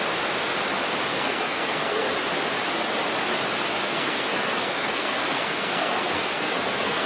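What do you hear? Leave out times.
Water spilling over a four-foot man-made dam in a cave river: a loud, steady rush of falling water that never lets up.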